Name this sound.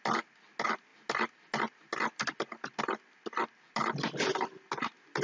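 mouse and keyboard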